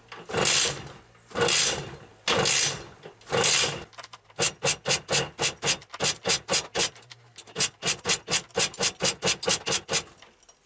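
A Simson SR50 scooter's two-stroke engine being cranked on a first start attempt and not firing. First come five long rasping strokes about a second apart, then a quicker run of short pulses, about four a second, as the engine turns over without catching.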